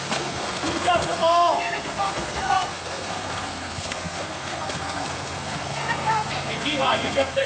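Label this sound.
splashing water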